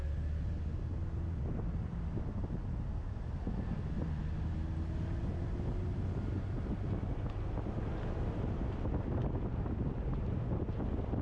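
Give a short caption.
Car on the move: a steady low rumble of road and engine noise, with wind buffeting the microphone. The engine note rises and falls a few times as the car changes speed.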